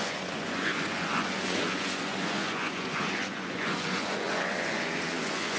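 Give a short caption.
Motocross bikes racing on the track: several dirt-bike engines revving up and down, overlapping, their pitch rising and falling continually.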